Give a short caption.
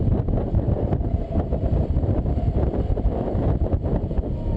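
An off-road vehicle's engine running loudly, with wind rumbling on the microphone.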